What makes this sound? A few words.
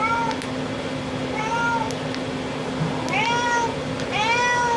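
cat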